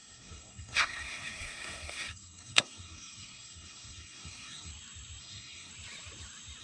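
A fishing cast: a click, then the reel's spool whirring as line pays out, its pitch falling for about a second and a half before it stops abruptly. A second sharp click follows as the reel is re-engaged. Faint steady outdoor background.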